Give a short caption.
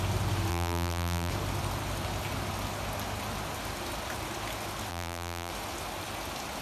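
Heavy rain pouring steadily onto garden leaves and wet ground.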